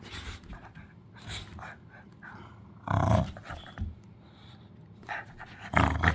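Dog growling and panting in play while tugging on a rope toy, with two louder growls about three and six seconds in.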